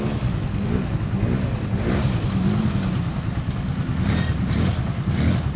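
ATV engine being throttled on and off as the quad drives through shallow water, its pitch rising and falling repeatedly. From about two-thirds of the way in, short bursts of splashing water come in over the engine.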